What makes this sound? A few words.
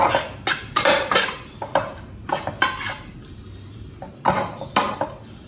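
spatula on pan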